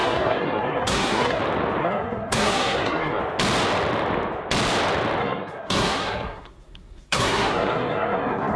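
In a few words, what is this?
rifle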